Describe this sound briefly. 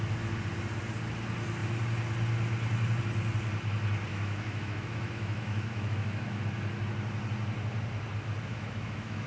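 Engines of several zero-turn riding mowers running steadily while mowing, a constant low hum that holds the same pitch throughout.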